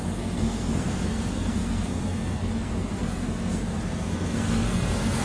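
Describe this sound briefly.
Steady low mechanical hum from running machinery, with an even background noise over it.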